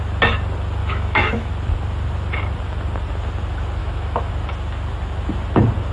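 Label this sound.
siren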